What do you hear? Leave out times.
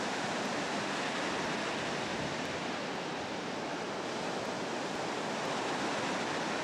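Ocean surf: waves breaking and washing in, fading in from silence and swelling louder in slow surges.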